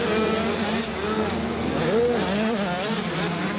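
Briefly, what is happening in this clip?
Several motocross bikes racing on a dirt track, their engines revving up and down and overlapping as they pass through the corners.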